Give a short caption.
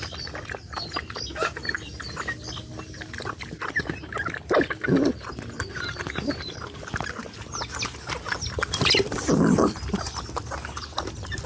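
Several dogs eating wet rice mush together: a steady mess of lapping, chewing and wet smacking, with snuffling grunts. A few short louder noises stand out.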